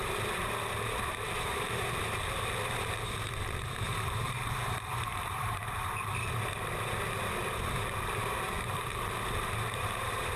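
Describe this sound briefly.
Onboard sound of a short-track race car's engine running steadily at speed as the car laps an oval, loud and continuous.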